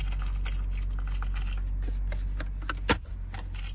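Rustling and clicking of someone rummaging through small items inside a car, over a steady low hum, with one sharper knock about three seconds in.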